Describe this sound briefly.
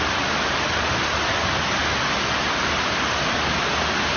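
Steady, even hiss of background noise with a low hum underneath and no speech.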